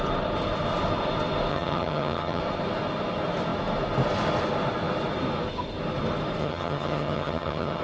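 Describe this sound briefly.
Steady mechanical hum and rumble of a deep-sea submersible's machinery, several fixed tones over a constant noise.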